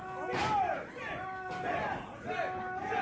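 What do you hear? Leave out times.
Wrestling crowd shouting and yelling in a small hall.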